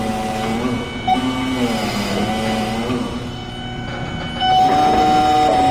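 Forklift running, its motor whine gliding up and down in pitch as it maneuvers; about four and a half seconds in, a louder, steady high whine sets in.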